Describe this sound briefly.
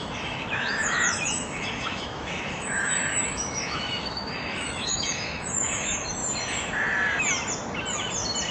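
Several birds singing together in a continuous chorus of quick high chirps and trills.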